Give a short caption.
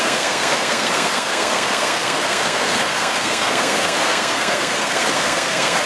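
Fast creek water rushing and tumbling over rocks in small rapids: a loud, steady whitewater noise, dipping briefly a few times.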